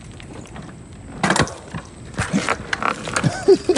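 Irregular sharp clicks and knocks from a mountain bike with a damaged chain as the rider gets on it, starting about one and a half seconds in. The owner thinks the chain tensioner is at fault.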